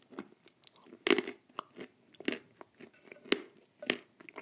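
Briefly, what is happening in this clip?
Close-miked eating of a thick paste mixed with crumbs.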